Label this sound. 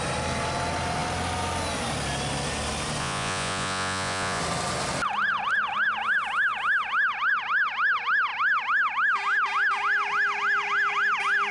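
siren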